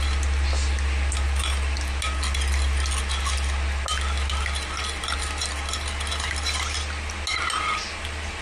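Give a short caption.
Metal spoon stirring a thin soy-sauce mixture in a bowl to work the guava jelly in, with scattered light clinks of the spoon against the bowl.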